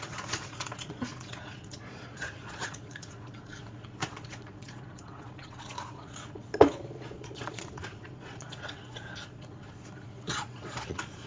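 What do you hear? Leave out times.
Plastic wrapping crinkling and rustling as it is handled, in irregular bursts.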